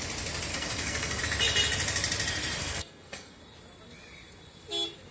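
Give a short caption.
Street traffic noise with vehicle horns.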